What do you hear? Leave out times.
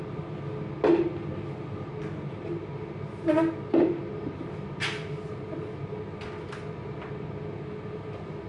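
Pots, pans and utensils knocking and clinking now and then during cooking, over a steady low hum.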